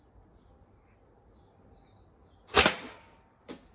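A single shot from a .22 Hatsan spring-action air rifle about three seconds in, a sharp crack with a short ringing tail. A second, quieter sharp crack follows under a second later.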